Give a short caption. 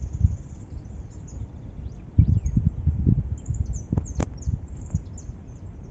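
Small birds chirping in quick, repeated runs of short high calls, over a low background rumble with occasional louder low bumps.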